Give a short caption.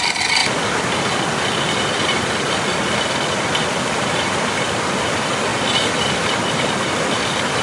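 Hand tools working wood: repeated strokes and scraping on timber that change in character from segment to segment.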